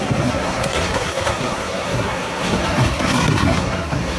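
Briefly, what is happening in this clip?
Autocar ACX garbage truck with a New Way Roto PAC automated side-loader body working at the curb: the engine and hydraulics run with a steady whine while the arm lifts, dumps and sets down a cart.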